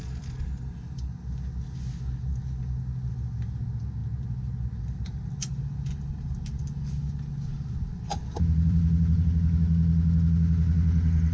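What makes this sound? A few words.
machine hum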